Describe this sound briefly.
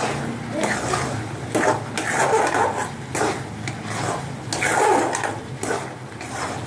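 Steel spoon and ladle stirring and scraping thick rava kesari around a steel kadai, with metal clinks against the pan.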